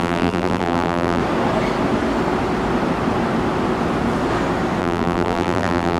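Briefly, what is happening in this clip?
Keikyu 1000 series stainless-steel electric train pulling out of the station, with running noise throughout.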